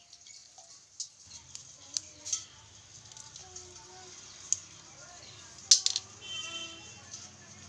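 Sharp, separate clicks and snaps of a live freshwater crab's shell and legs being broken apart by hand, the loudest about five and a half seconds in.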